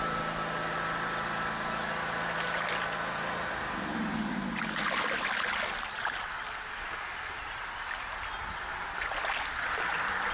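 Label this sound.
fish splashing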